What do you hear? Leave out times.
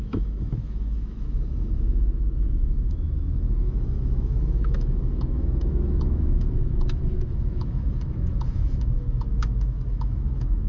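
Cabin sound of a 2019 Volkswagen Polo's 1.0-litre three-cylinder petrol engine under way, with a steady low rumble from engine and road.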